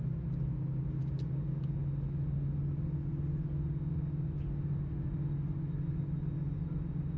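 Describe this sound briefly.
Airbus A320's CFM56 turbofan engine starting up, heard from the cabin: a low rumble with a hum that rises slowly in pitch as the engine spools up.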